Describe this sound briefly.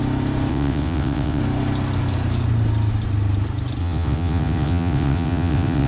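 A vehicle engine running, with a steady fast low pulse at idle.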